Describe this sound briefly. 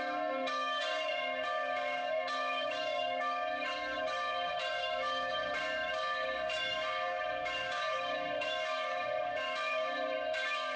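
Chapel bells ringing in full peal (plenum), all the bells sounding together.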